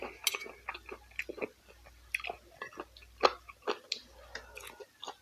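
A person chewing food, with faint, irregular wet mouth clicks and smacks.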